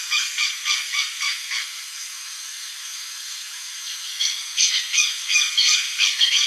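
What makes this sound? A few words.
animal calls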